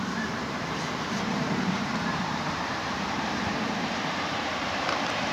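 Steady low rumbling background noise outdoors, with no distinct events.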